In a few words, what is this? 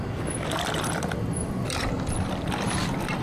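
steel bowls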